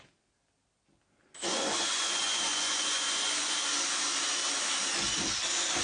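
Handheld power drill boring a hole through a PVC-coated wooden panel. It starts abruptly about one and a half seconds in and runs steadily with a high whine.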